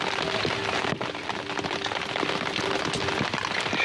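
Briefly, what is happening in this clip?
Heavy rain pattering on a tent, heard from inside as a dense, irregular crackle of drops.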